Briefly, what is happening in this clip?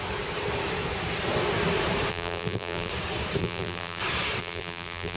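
Steady rushing noise of wind and sea, with wind buffeting the microphone.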